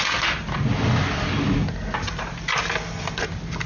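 Craft supplies being handled on a tabletop, likely a sheet of adhesive rhinestones being picked up: a cluster of short clicks and rustles at the start, and another click a little before three seconds in.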